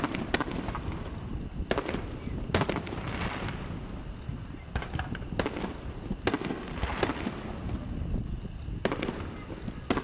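Aerial firework shells bursting overhead: about a dozen sharp bangs at irregular intervals, each followed by a rolling echo, over a continuous low rumble.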